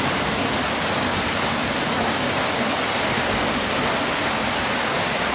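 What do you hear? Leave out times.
Christ Genius Vitesse rollover car wash in its brush cycle: water spraying and rotating side brushes scrubbing the rear of a car, a steady loud rush of water.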